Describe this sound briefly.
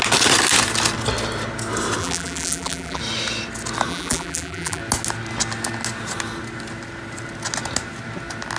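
Paper wrapping of a toy's paper-ball packaging being torn and crinkled open by hand.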